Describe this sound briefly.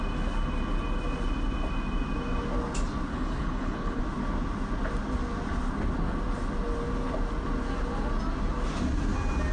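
Tokyo Metro 02 series subway train running, heard from inside the car: a steady rumble of wheels and motors on the track.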